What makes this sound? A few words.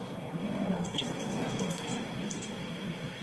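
bird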